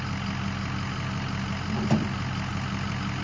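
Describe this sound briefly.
A Ford pickup truck's engine idling steadily.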